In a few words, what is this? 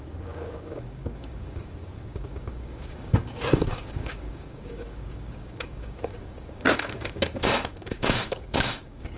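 nail gun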